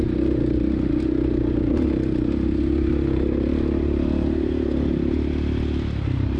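Husqvarna FX 450's single-cylinder four-stroke dirt bike engine running steadily under throttle, its note dropping briefly about five and a half seconds in as the throttle eases.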